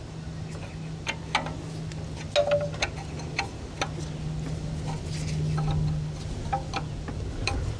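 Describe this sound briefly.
Irregular metallic clicks and taps of a spanner working on the diesel injector line fittings, a few louder knocks among them, over a faint steady low hum.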